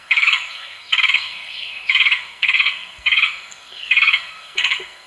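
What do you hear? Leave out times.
A woodpecker calling over and over.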